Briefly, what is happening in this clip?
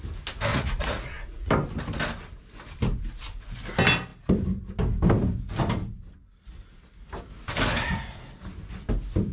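Knocks and clatter of plywood boards being handled and fitted inside a small wooden shack.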